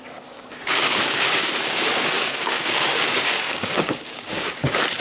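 Bubble wrap and plastic packaging rustling and crinkling as hands rummage through a cardboard box, starting about a second in, with a few light knocks and clicks.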